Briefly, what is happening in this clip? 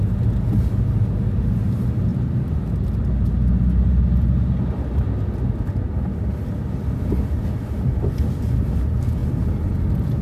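A car engine running with road rumble as the car drives along, with a few light knocks.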